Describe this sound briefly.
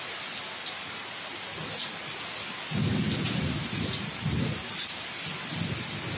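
Steady heavy rain falling on a corrugated roof and a wet concrete yard, with scattered sharp drip ticks.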